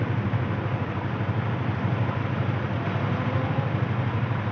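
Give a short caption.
Petrol station fuel dispenser running as it pumps petrol into a scooter's tank: a steady low hum.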